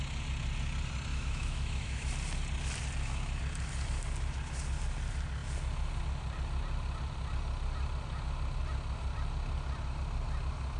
Soundscapes > Nature
Attempt to drill for new water well next door